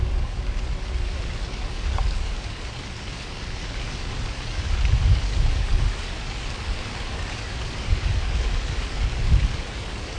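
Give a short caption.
Outdoor wind noise.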